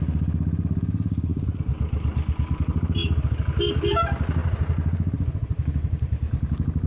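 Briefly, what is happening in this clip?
Motorcycle engine running steadily under way, a rapid even pulsing of the exhaust.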